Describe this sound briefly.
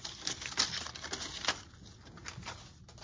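Construction-paper strips of a stapled paper windcatcher rustling and crackling as it is handled and set aside, in a run of irregular small crinkles.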